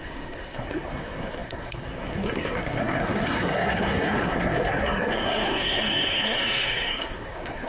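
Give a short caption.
Scuba diver breathing through a regulator underwater.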